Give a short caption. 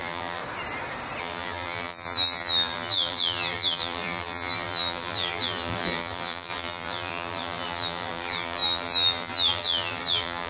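Wild songbirds singing in a field recording of natural ambience.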